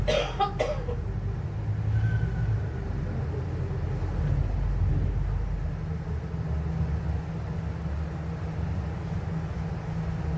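Scania Unvi Urbis natural-gas double-decker bus driving, heard from the upper deck: a steady low engine and road rumble, with two sharp clacks about half a second and half a second in.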